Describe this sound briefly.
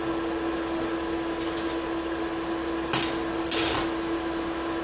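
Stick (MMA) welding arc from a Kemppi Minarc Evo 150 inverter welder, crackling and hissing as small beads are laid onto a preheated cast-iron gear.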